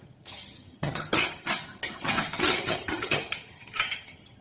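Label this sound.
pressure cooker lid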